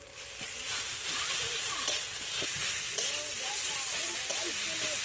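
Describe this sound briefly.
A wooden spatula stirring and scraping a thick vegetable mash around a steel wok while it sizzles in oil over the fire, with many short scrapes and knocks against the metal.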